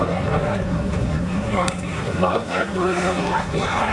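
Scattered shouts and calls from players and sideline voices at a football game, over a steady low hum that fades out about three seconds in.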